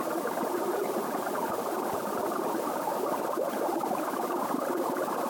Soundscapes > Nature
Underground water Jiptik
16/08/25 - Alay Mountains, Kyrgyzstan Recording of a stream flowing under the rocks. Sadly a lot of self-noise from microphone Zoom H2N
mountains, river, stream, water